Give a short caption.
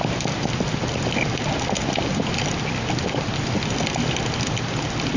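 Underwater reef ambience heard through a camera's waterproof housing.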